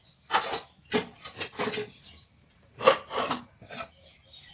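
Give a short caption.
Kitchen pots, dishes and utensils being handled: scattered clatters and knocks.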